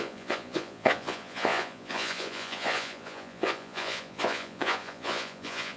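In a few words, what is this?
hand mixing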